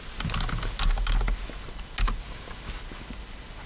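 Typing on a computer keyboard: a quick run of keystrokes, then one louder single keystroke a little over two seconds in, as a program name is entered in a search box and launched.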